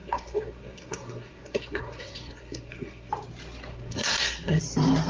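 Vinegar poured from a bottle trickles and drips into a wok of pork and vegetables. About three and a half seconds in come a few loud bursts of scraping and rustling as the ingredients are stirred and tossed in the unheated pan.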